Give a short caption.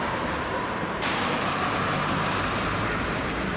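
Outdoor street noise.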